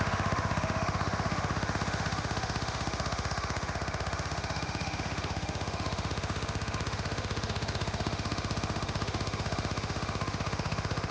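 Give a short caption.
VST Shakti 130 DI power tiller's single-cylinder diesel engine running steadily.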